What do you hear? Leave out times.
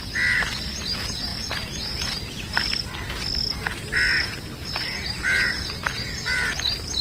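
Several birds calling in the open: quick repeated high chirps and trills with shorter calls between them, over a low steady rumble of outdoor air.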